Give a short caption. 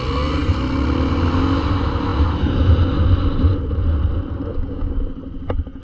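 Dirt bike engine running along a trail.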